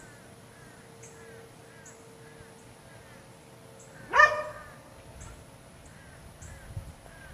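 A dog barks once, loudly, about four and a half seconds in, over faint, evenly repeated chirps.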